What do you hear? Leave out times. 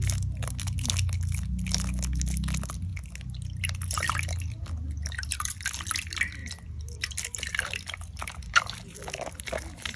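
Wet hands working a bar of Dove shea butter soap into thick lather, squeezing and rubbing the foam: a continuous run of quick wet crackles and squelching clicks.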